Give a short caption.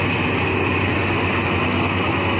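Tracked rice combine harvester running steadily as it harvests, its engine and machinery making a constant, even drone.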